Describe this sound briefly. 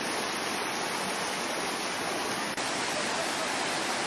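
River water rushing steadily: a dense, even wash of flowing water, broken by a few very brief dropouts.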